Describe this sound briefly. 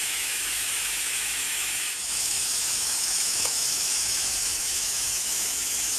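Marinated chicken breasts sizzling in olive oil on an electric griddle.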